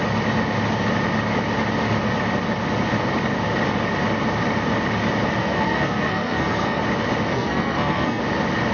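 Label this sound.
boat engine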